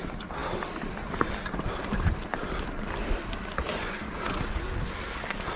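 Mountain bike rolling along a dirt singletrack: steady tyre noise on the ground with scattered clicks and knocks from the bike rattling over the rough surface.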